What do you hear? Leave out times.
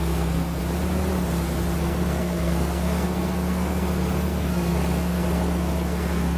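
Wheeled excavator's diesel engine running steadily under load while its bucket pushes soil.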